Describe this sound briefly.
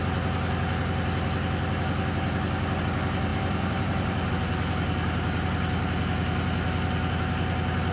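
Chevrolet 5.7-litre V8 of a rollback tow truck idling with the PTO engaged, driving the hydraulics that tilt and slide the Jerr-Dan bed.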